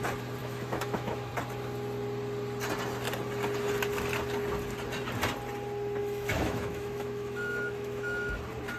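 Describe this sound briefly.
Hydraulic car crusher at work: a steady engine hum and a hydraulic whine that comes and goes, while the crushing plate presses down on stacked car bodies and the metal cracks and crunches.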